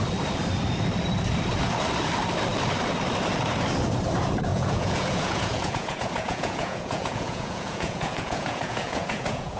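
Steady workshop noise. About six seconds in, a wooden cable reel being worked on takes two quick runs of sharp knocks, several a second, with a few more near the end.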